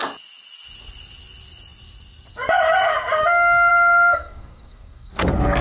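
A rooster crowing once: a rough start about two and a half seconds in, then a long held note that stops suddenly. A steady high whine runs underneath, and a brief scuffing noise comes near the end.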